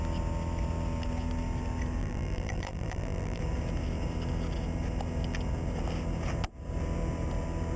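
Avid Flyer light aircraft's engine and propeller running steadily, heard from the cockpit. About six and a half seconds in there is a sharp click and a momentary dip in level.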